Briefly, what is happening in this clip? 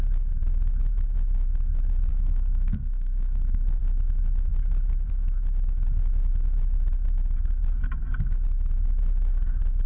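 Off-road vehicle's engine idling steadily: a loud, even low drone that holds one speed throughout.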